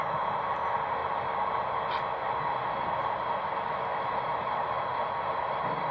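HO scale model diesel locomotives running slowly through the yard: a steady, even running noise with a faint hum in it, and one light click about one and a half seconds in.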